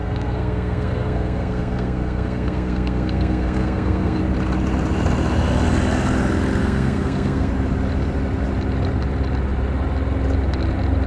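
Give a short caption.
Motorcycle engine running at low speed, with wind rumbling on the microphone.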